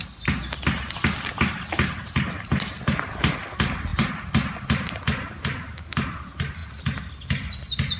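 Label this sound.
steps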